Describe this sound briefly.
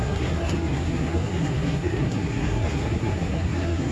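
A John Deere 630's two-cylinder engine running steadily under load while the tractor mows with a PTO-driven finish mower, a loud, continuous low engine note.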